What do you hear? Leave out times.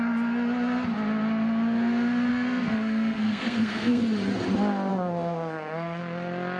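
Rally car engines. First a car's engine fades as it drives away.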